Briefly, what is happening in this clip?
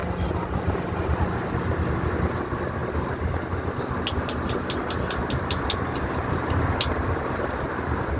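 Steady road and engine rumble of a moving road vehicle crossing a bridge, with wind.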